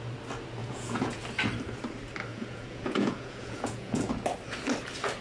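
Scattered light clicks and knocks of hands handling an Iwata Z10 air cooler's plastic body and power cord, over a faint steady low hum.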